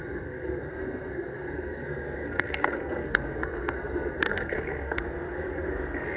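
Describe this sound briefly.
Wind rushing over the microphone and tyre noise from a bicycle rolling along a tarmac road, with scattered sharp clicks and knocks from the bike over the road surface.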